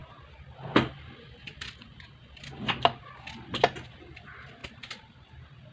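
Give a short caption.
Raw potato being cut by hand with a knife over a steel bowl of water, the pieces dropping into the water: a series of sharp, irregularly spaced clicks and knocks.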